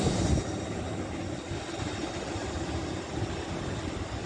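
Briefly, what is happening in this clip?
Trains running past on the line.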